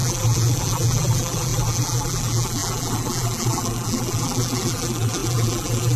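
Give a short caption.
Sonalika Sikandar RX 50 tractor engine running under load, driving a Dashmesh 517 straw reaper.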